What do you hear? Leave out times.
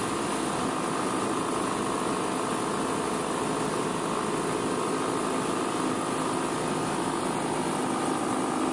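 Cessna 172S's four-cylinder Lycoming engine and propeller running steadily on final approach, heard inside the cabin over a constant rush of airflow hiss.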